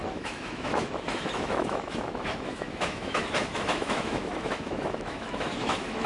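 Scenic excursion train rolling along the track, heard from an open-sided passenger car: a steady rumble and rattle with irregular clicks and clacks of the wheels on the rails.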